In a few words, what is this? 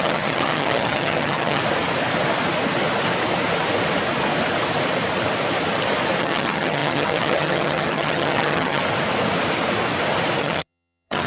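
stream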